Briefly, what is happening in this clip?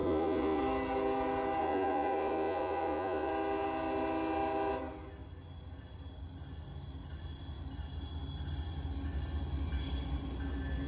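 Norfolk Southern GE ES40DC diesel locomotive passing.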